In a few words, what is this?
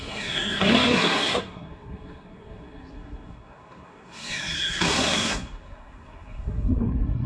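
power drill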